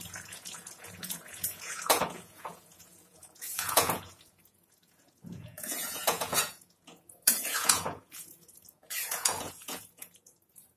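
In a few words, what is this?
spatula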